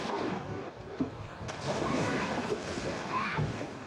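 Water splashing in a swimming pool as people swim and thrash about, with brief high-pitched voices calling out around the middle and near the end.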